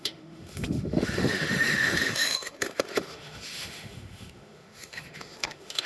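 Runcl Titan II spinning reel being cranked under the load of a hooked bonnethead shark: its gears whir with a steady high whine for a second or so at a time, in two spells, with a few sharp clicks between them.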